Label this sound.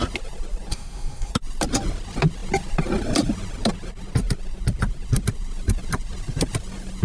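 car interior fittings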